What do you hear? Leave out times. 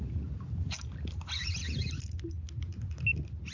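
Water sloshing and splashing close to the microphone as a person wades through shallow saltwater, in several uneven splashes over a steady low wind rumble.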